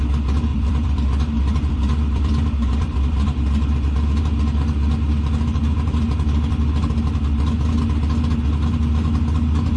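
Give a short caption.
A drag-racing truck's engine idling steadily, heard from inside the caged cab.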